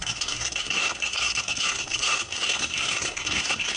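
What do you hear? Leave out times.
Winch at an oil well running, its steel cable scraping and rattling on the drum and pulleys as it feeds down the well: a fast, continuous metallic clatter.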